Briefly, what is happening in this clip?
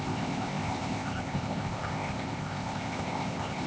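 Drag-car engines of a 1969 Chevelle and the car beside it idling steadily.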